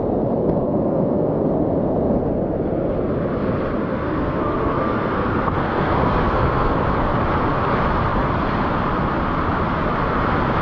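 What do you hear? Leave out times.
Whitewater rapids rushing and splashing close around a kayak, a loud steady rush of water.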